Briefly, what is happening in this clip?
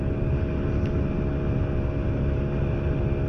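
1952 BSA Bantam's two-stroke single-cylinder engine running at a steady cruising speed, with the rush of headwind over the handlebar-mounted microphone.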